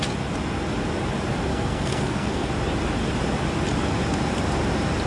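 Steady roar of an airliner cabin in flight: engine and airflow noise heard from a window seat.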